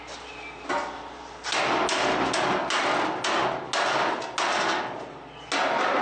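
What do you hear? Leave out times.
A hammer striking the pitted steel sheet of the bin: about ten sharp blows in an uneven rhythm, each ringing briefly.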